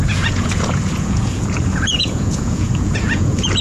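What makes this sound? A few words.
bird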